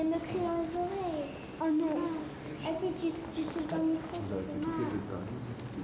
Visite des Muséales de Tourouvre avec des enfants
Tourouvre, France, 12 February 2014, 10:50